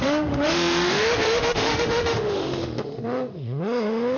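A car engine revving hard, its pitch climbing and falling, with a sharp drop about three and a half seconds in before it climbs again.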